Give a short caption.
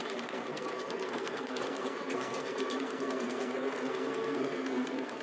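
Footsteps on stone stairs.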